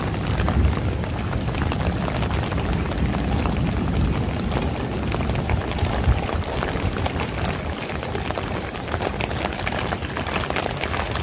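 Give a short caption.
Heavy rain falling steadily, a dense even patter of many drops.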